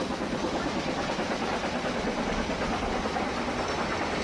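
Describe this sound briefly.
Narrow-gauge steam train passing.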